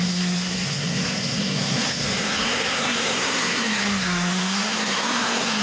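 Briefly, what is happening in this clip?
John Deere 4450 limited pro stock pulling tractor's turbocharged diesel running at full throttle under load, with a high turbo whistle over it; the engine pitch dips and rises a few times mid-pull.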